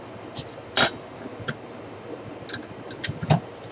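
Small clicks and ticks as screws are picked out of a metal telescope-mount housing: one sharp click about a second in, then several lighter ticks.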